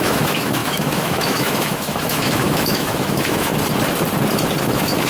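Heavy rain mixed with hail: a steady, dense hiss of downpour with frequent sharp ticks of hailstones striking and bouncing.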